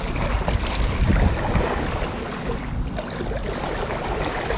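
Small waves lapping and splashing against shoreline rocks, with wind buffeting the microphone as a steady low rumble.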